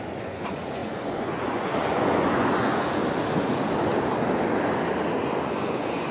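Surf breaking on a beach: a steady wash of waves with wind on the microphone. It swells about two seconds in and fades out at the end.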